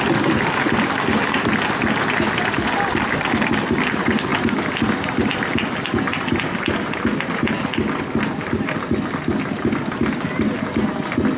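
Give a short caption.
Spectators clapping steadily, mixed with crowd voices, at a baseball ground after a home-team win.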